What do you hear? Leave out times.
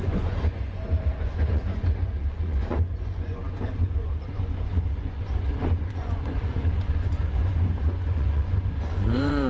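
Passenger train running, heard inside a sleeper compartment: a loud, steady deep rumble with occasional knocks and rattles.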